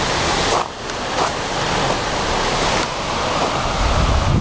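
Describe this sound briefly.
Lake Superior surf breaking on a rocky shore, a steady rushing wash of waves.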